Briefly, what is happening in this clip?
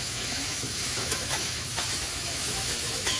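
Food sizzling on a teppan griddle while Hiroshima-style okonomiyaki cooks.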